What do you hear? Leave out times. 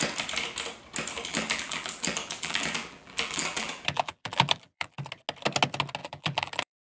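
Typing on a mechanical keyboard.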